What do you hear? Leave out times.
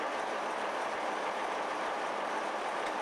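Class 47 diesel locomotive 47756 standing with its Sulzer twelve-cylinder engine idling, an even, unchanging running sound.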